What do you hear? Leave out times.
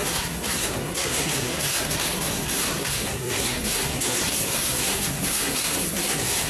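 New York City subway train running on an elevated steel structure.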